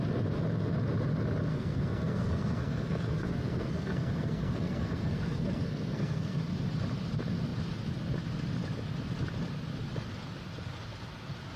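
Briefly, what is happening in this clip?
N-gauge model railway camera car running along the track: a steady whirring rumble of its small motor and wheels on the rails, with occasional sharp clicks of wheels crossing rail joints.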